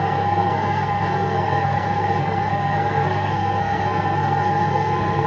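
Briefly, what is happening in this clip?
A steady, unchanging machine hum with a constant pitch that neither rises nor falls.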